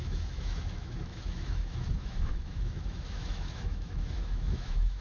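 Car driving through heavy rain, heard from inside the cabin: a steady low rumble of tyres on the flooded road, with rain washing over the car.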